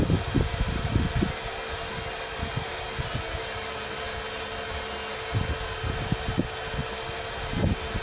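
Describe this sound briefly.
Hydraulic pump of a miniature RC Liebherr 944 excavator running steadily with a constant hum, while the long demolition boom is lowered.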